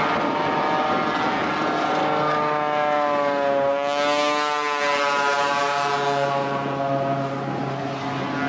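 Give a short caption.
Single-engine floatplane's piston engine and propeller running at low power on the water.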